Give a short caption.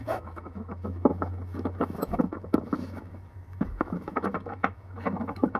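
Hands handling small disassembled check valve parts and a paper shop rag on a wooden bench: irregular light clicks, taps and rustles.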